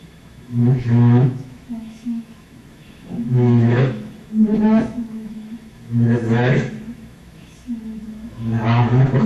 "sny po europu" (dreams of Europe) by sergiy petlyuk
27 August 2009, ~17:00